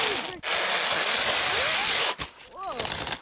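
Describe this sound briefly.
3D-printed Alpha 6 RC snowmobile driving through deep snow, its motor whining up and down with the throttle and its track churning snow. It comes in bursts broken by short pauses, with a longer lull a little past the two-thirds mark before it runs steadily again.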